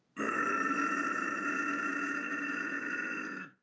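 A man's guttural extreme-metal vocal: one sustained, rough low growl held evenly for about three seconds, then cut off sharply.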